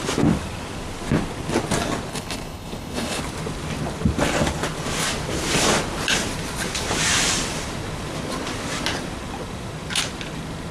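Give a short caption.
Small clicks of an Umarex HDP50 .50-calibre CO2 pistol being handled and readied.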